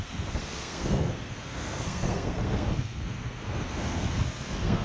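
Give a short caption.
Strong wind buffeting the microphone over the rush of water and spray along the hull of a Volvo Ocean 65 racing yacht sailing fast in about 44 knots of wind.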